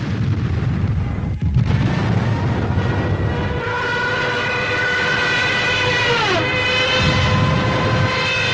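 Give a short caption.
Propeller aircraft engines droning over a deep rumble as planes pass overhead.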